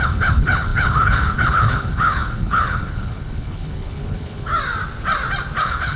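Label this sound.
bird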